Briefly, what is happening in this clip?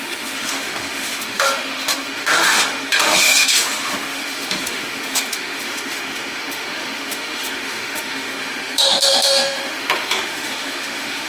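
A spoon stirring and scraping in a large aluminium pot of chicken curry masala, knocking against the pot in several short bouts.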